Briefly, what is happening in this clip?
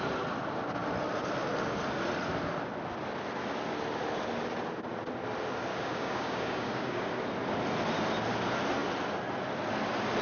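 Melbourne tram passing at a street intersection, its wheels clattering over the rails with a run of quick clacks.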